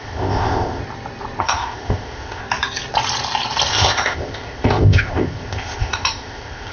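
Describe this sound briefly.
Metal spoon scraping and clinking against a glass bowl as cornmeal and a little water are stirred into a paste.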